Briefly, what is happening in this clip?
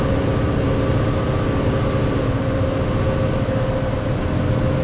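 2009 New Flyer D40LFR transit bus with a Cummins ISL diesel engine and Allison B400R six-speed transmission, running at a steady speed: a low diesel drone and road noise, with a steady gear whine from its MAN axles.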